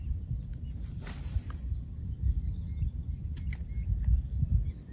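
Outdoor ambience at a pond: an uneven low rumble of wind on the microphone, scattered short bird chirps, and a brief hiss about a second in.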